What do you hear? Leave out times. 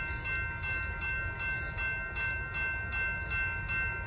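Railroad grade-crossing warning bells ringing continuously in rapid, even strikes, over a low steady rumble.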